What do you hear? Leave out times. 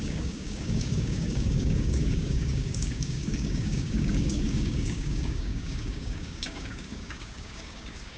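Rolling thunder over steady rain.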